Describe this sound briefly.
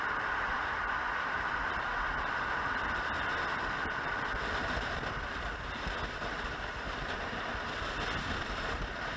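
Motorcycle running at road speed, with wind rushing over the microphone.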